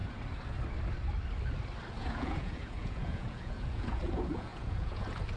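Wind buffeting the microphone over a steady low rumble, with choppy sea water washing against a small boat's hull.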